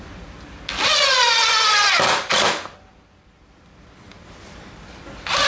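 DeWalt DCF787 18V cordless impact driver driving screws into wood: a loud run of about a second and a half with its pitch sliding down, then a short blip of the trigger. Near the end it starts driving the next screw.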